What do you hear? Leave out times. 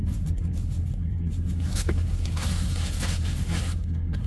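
A steady low mechanical hum runs without a break.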